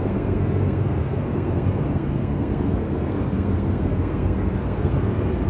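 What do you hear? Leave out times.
Jaguar F-Type's engine idling with a steady, even low hum.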